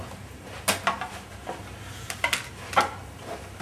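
About seven light clicks and knocks from turntable and mixer gear being handled, spaced irregularly, over a faint steady hum.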